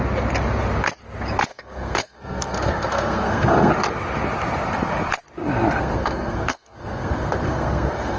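Pneumatic nail gun firing nails into an exterior wall panel: five sharp shots, three close together about a second in and two more spaced out later, with lighter clicks in between.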